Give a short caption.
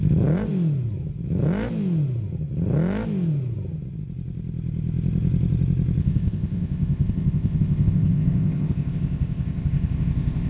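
2008 Suzuki GSX-R600's inline-four engine idling steadily.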